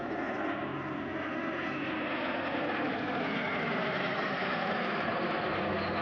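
A formation of Fouga Magister jet trainers flying past, their Turbomeca Marboré turbojets making continuous jet noise that builds steadily in loudness. A whine falls in pitch about halfway through as the jets pass.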